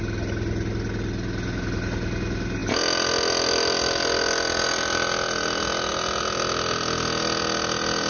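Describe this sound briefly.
A steady low mechanical hum.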